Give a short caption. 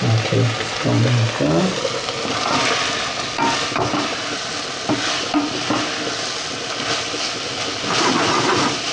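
Vegetables and chicken sizzling in a pot, with irregular sharp taps of a knife cutting tomatoes on a plastic cutting board.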